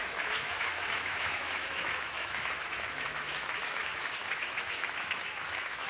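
Audience applauding: many hands clapping in a steady, dense patter that eases slightly toward the end.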